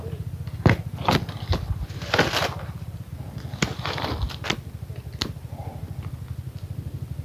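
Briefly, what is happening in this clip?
Hand pruning shears cutting quince branches: a series of sharp snips at uneven intervals.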